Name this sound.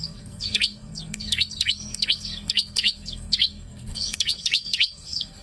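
prinia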